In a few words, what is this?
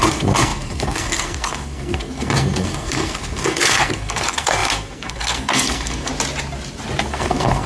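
plastic pots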